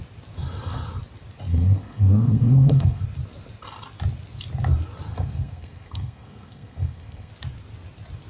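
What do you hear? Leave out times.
Lock pick clicking and scraping against the pins inside a brass pin-tumbler lock cylinder under tension from a tension wrench, with scattered sharp clicks.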